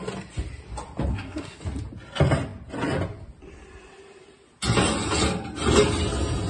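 Oven door and wire rack being handled as a ceramic baking dish is set into the oven: a series of knocks and scrapes, then a louder stretch of scraping that starts suddenly about four and a half seconds in as the dish goes onto the metal rack.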